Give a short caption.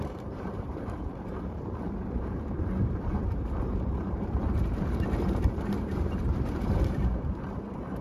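Steady low rumble of a vehicle driving slowly along a dirt forest road, with wind noise on the microphone.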